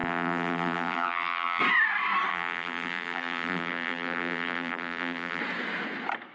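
Car tyres squealing in a skid for about a second, about one and a half seconds in, then a crash impact as a car is knocked onto its side, with another knock about three and a half seconds in.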